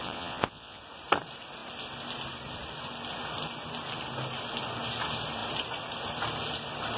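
Heavy rain falling steadily. Two sharp clicks sound about half a second in.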